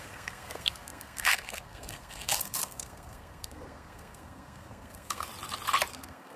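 Lit sparkler burning in polystyrene foam beads: a faint steady fizz broken by about six sharp crackles and pops, the loudest about a second in.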